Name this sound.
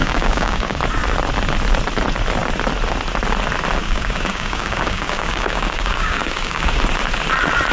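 rain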